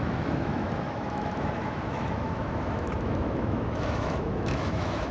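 An elevated train passing: a faint steady whine over a low rumble. About three and a half and four and a half seconds in come two short hissing scrapes.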